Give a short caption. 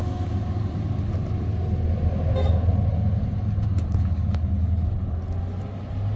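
A steady low rumble, with a few faint clicks over it.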